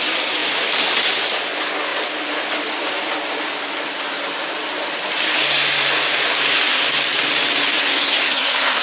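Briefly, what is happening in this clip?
N-gauge model trains running on the layout.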